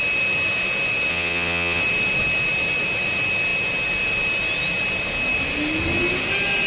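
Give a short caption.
Multi-spindle CNC nesting router machining MDF: a steady high spindle whine over a rushing cutting noise.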